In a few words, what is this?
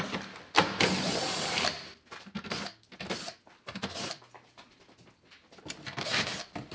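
cordless driver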